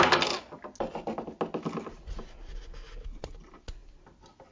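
A burst of noisy, machine-gun-like sound that cuts off about half a second in, then scattered small knocks and clicks of plastic toy soldier figures handled against wooden furniture.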